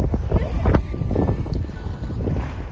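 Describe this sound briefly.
Wind buffeting the microphone: a loud, gusty low rumble with irregular thumps.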